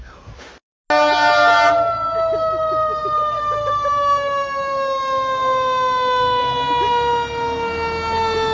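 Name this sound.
siren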